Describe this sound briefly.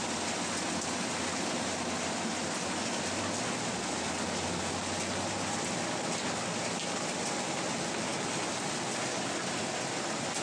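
Steady rain falling on wet pavement and puddles, with scattered sharp ticks of drops striking close by.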